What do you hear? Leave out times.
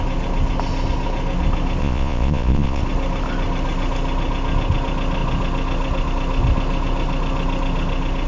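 Car engine running with a steady hum.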